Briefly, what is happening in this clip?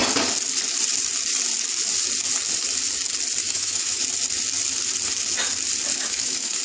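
Pasta and vegetables sizzling in hot oil in a pan, a steady hiss.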